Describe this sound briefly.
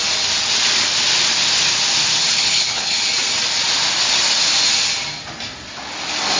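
Automatic car wash machine running: water spray and spinning wash brushes hiss in long loud surges.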